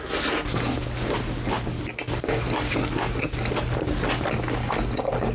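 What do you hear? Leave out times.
Close-miked eating: continuous wet chewing, biting and crunching of a burger and crispy fried food.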